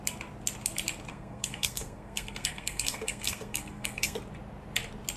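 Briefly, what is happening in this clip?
Typing on a computer keyboard: quick, uneven runs of quiet key clicks with short pauses between them.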